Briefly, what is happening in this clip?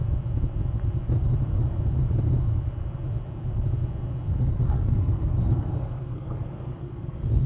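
Wind buffeting an outdoor webcam's microphone: a low, uneven rumble that swells and dips throughout.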